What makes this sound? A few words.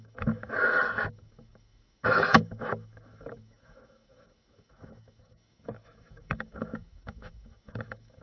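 footsteps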